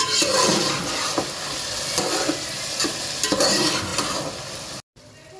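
Half-boiled rice being stirred with a ladle in a metal pot of boiling sugar syrup, the syrup sizzling under repeated scrapes and knocks of the ladle against the pot. The sound cuts off abruptly about five seconds in.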